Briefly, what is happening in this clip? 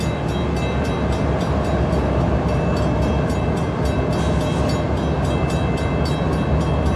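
CN freight train passing close by, led by two GE ES44AC diesel-electric locomotives whose GEVO-12 V12 engines run loud and steady over the wheel and rail noise.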